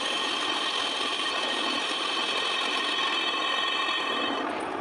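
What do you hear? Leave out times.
A brake disc spinning on a metal lathe with a rough block held against its face, giving a steady rasping scrape over the lathe's running, with high thin ringing tones.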